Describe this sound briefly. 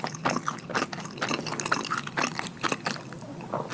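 Close-miked, messy eating: wet chewing and lip-smacking of food dripping with cheese sauce, a dense run of sticky clicks and crackles.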